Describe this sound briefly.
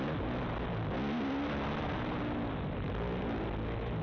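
Motocross dirt bike engine heard on board while riding a dirt track, very loud and close, revving up and falling back again and again as the rider works the throttle over the jumps.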